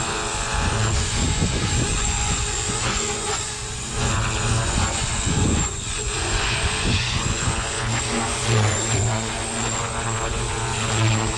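Blade Fusion 270 electric R/C helicopter flying in stunt (idle-up) mode: its rotors give a steady buzz, with a thin high motor whine on top, and the pitch of the buzz shifts a little as it is flown.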